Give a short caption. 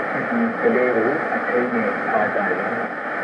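A voice speaking in a shortwave radio broadcast of Radio Veritas Asia received on 9720 kHz: thin and muffled.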